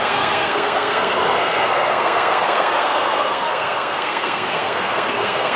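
Intermodal freight train's loaded wagons rolling past close by: a steady, continuous noise of steel wheels running on the rails.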